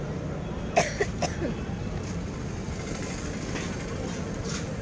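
Steady traffic noise of a busy street, with a couple of short clicks about a second in.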